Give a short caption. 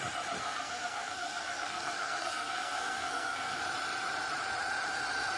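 1/10-scale RC crawler's Hobbywing Fusion SE 1200kv brushless motor and geartrain whining steadily as the truck crawls through deep snow.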